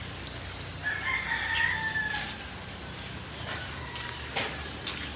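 A rooster crowing once, a single pitched call of a little over a second, followed by a few light clicks.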